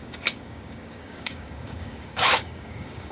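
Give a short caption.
Small sharp metallic clicks as a wood auger bit is fitted into the quick-release hex chuck of a Makita 14.4 V cordless impact driver.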